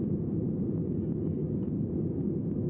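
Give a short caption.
Jet airliner engines at take-off power heard from inside the passenger cabin: a steady, heavy low rumble through the take-off roll and lift-off.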